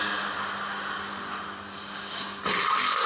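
Warm milk with garlic being poured into a plastic blender jar: a steady liquid pour that thins out gradually, then a louder, rougher splashing about two and a half seconds in.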